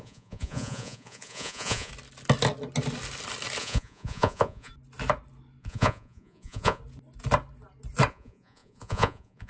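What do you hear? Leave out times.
Large kitchen knife chopping vegetables, an onion among them, on a wooden cutting board.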